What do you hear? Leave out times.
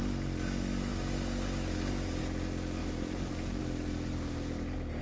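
BMW GS adventure bike's boxer-twin engine running under changing throttle on a rough dirt track, its pitch rising and falling as the rider rolls on and off.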